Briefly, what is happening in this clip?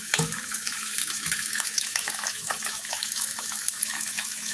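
Turkey bacon frying in a cast-iron skillet: a steady hiss full of small crackles.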